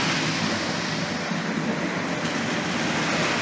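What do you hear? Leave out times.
Hornby OO gauge model train running along the track past the camera: a steady rushing rattle of wheels on rail.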